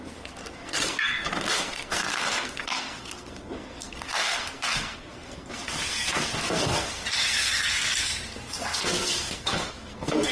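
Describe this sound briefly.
A broom sweeping loose debris across a tile floor and a plastic shovel scooping it up, with irregular clattering and scraping of hard bits of trash.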